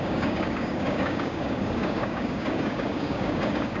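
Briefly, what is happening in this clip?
BCACBM car-carrier freight wagons rolling past, a steady loud rumble of steel wheels on rail with repeated clacks over the rail joints.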